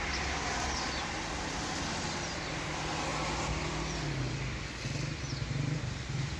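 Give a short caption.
Zamyad pickup truck's engine running at idle, a steady low hum.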